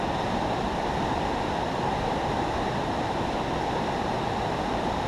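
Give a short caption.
Steady rush of water pouring through a river spillway, an even unbroken roar.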